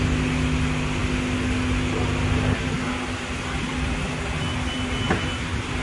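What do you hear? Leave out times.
Car wash machinery running: a steady mechanical hum under a rushing noise.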